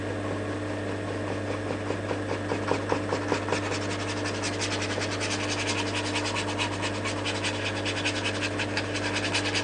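Paintbrush scrubbing grey paint into the painting surface in short, quick, repeated strokes, a dry scratching that gets faster from about halfway through. A steady low hum runs underneath.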